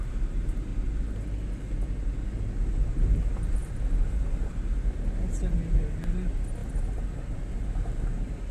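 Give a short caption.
Steady low road and engine rumble of a car driving slowly, heard inside its cabin.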